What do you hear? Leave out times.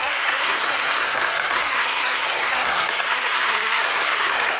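Steady rain hissing on forest foliage.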